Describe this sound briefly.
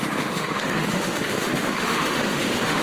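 Small wheels rolling over an asphalt road: a rough rolling hiss that grows steadily louder, with scattered sharp clicks and knocks.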